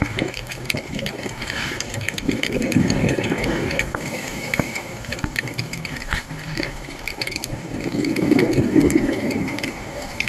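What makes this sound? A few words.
scuba bubbles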